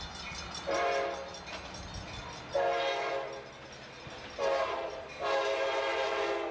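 Air horn of an Amtrak F59PHI diesel locomotive sounding four blasts, the last the longest: the grade-crossing warning. A multi-chime horn over the low rumble of the approaching train.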